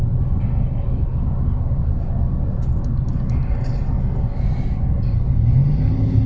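Steady low rumble of a car's engine and tyres moving in traffic. About five and a half seconds in, the engine note rises as the car picks up speed.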